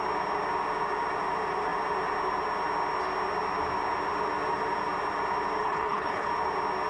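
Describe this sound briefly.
Koenic front-loading washing machine running with a loud, steady mechanical rumble and constant humming tones from its drum.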